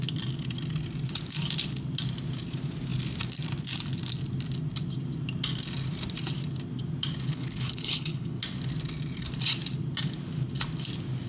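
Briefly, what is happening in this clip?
Utility-knife blade carving into a bar of dry, varnish-coated soap, giving irregular crisp scrapes and crackles as shavings break off. A steady low hum runs underneath.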